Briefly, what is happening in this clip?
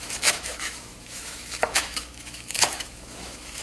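Large kitchen knife chopping fresh cilantro leaves and stems on a wooden cutting board.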